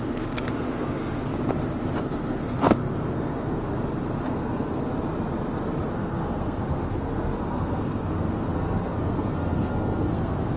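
Steady engine and road noise inside a moving vehicle's cabin, with tyres running on a snow-covered road. A brief sharp sound comes about two and a half seconds in.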